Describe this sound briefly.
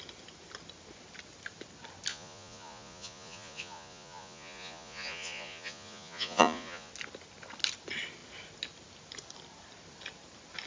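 A person biting and chewing a Hot Pocket: soft, scattered mouth clicks.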